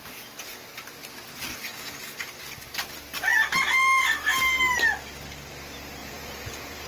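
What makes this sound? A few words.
rooster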